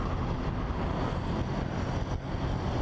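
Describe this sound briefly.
Motorcycle running on the road while riding: a steady engine drone under road and wind rush.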